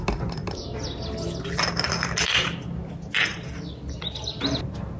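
Plastic skincare bottles and their cardboard box being handled: a few short clicks and knocks with some rustling. The loudest knock comes about two and a half seconds in and another about a second later.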